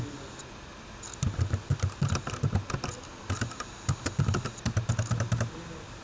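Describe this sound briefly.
Computer keyboard typing in three short runs of keystrokes with brief pauses between them, as commands are entered.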